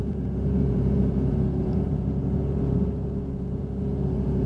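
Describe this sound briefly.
Hitachi Zaxis 60 USB mini excavator's diesel engine and hydraulics running steadily while the arm and bucket dig, heard from inside the cab.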